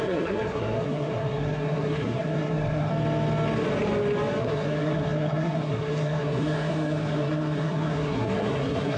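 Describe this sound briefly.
Engine of a forage chopper rig running steadily under load while cutting standing corn for silage, heard from the cab.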